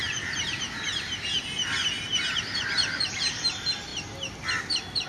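Birds chirping in a rapid, continuous series of short high notes, several a second, with a few lower, harsher calls mixed in over a steady low background rumble.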